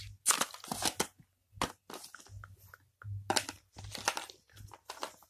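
Close crinkling and rustling of packaging being handled, in quick irregular clusters, with low dull bumps of handling underneath.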